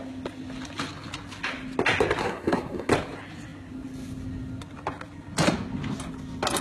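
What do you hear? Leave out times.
Scattered light clicks and taps of plastic nail tips being handled and sorted from a tip box, over a steady low hum.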